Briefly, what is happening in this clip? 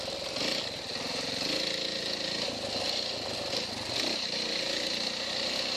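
KTM XC-W dirt bike engine being ridden hard under load, its note rising and falling with the throttle and gear changes.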